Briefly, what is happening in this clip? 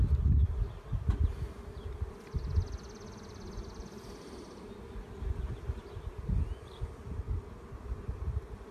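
Honey bees buzzing around an open hive as a brood frame is lifted out, a steady hum throughout.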